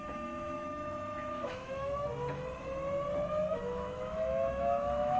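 Class 465/9 Networker's GEC Alsthom GTO-VVVF traction inverter and motors whining as the train pulls away. A set of steady tones drops in pitch about one and a half seconds in, then several whining tones climb steadily and grow louder as the train gathers speed.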